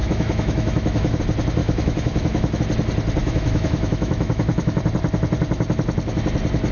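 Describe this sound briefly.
Helicopter in steady cruising flight, heard from on board: the main rotor's rapid, even beat over a steady engine hum, unchanging in level.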